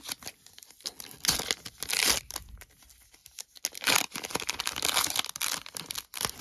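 Plastic wrapper of a Stadium Club baseball card pack being torn open and crinkled by hand, in irregular bursts of tearing and crackling.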